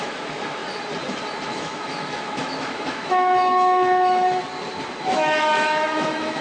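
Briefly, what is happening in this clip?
WAP-4 electric locomotive and Duronto express coaches passing through: the locomotive's hum and the train's rush build to a peak and ease off as the coaches roll by, their wheels clicking evenly over the rail joints.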